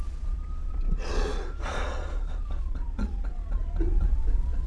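A faint police siren wailing, its pitch sliding slowly up and down, with two sharp, shaky breaths from someone crying about a second and a half and two seconds in.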